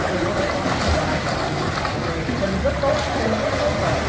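Children kicking and splashing in a swimming pool, a steady wash of water noise, with faint voices behind it.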